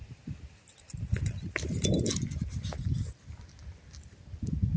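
Metal ID tags on a pug's collar clinking and jingling as the dog moves, over low, uneven rumbling.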